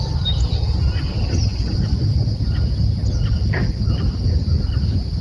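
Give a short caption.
Marsh ambience: a steady high insect trill with scattered short bird chirps over a low rumble.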